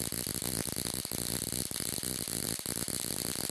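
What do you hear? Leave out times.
Ruhmkorff induction coil running: a loud, steady, rapid buzz from its interrupter, with the spark crackling as it jumps the gap between the pointed brass electrodes. It drops out for an instant a few times.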